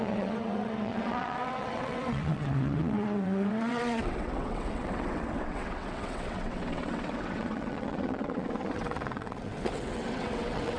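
Rally1 cars at speed on a gravel stage, their turbocharged four-cylinder engines revving hard and dropping back in quick throttle lifts and gear changes, in short clips joined by abrupt cuts, one about four seconds in.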